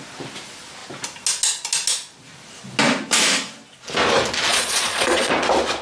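Hard metal objects being handled and set down: a few light clicks, two sharp clanks about three seconds in, then a run of irregular clinking and clattering.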